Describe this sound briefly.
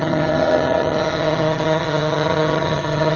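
Vintage Mercury Kiekhaefer KE4 7.5 hp two-stroke outboard motor running at a steady throttle while the boat is under way, holding one even pitch throughout, with a hiss of water wash and wind under it.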